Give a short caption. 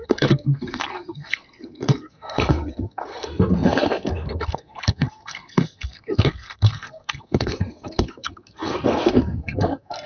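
Two people eating rice and vegetable curry by hand: wet chewing and mouth sounds, with fingers squishing and mixing the rice in foil trays, coming in irregular clicks and short bursts.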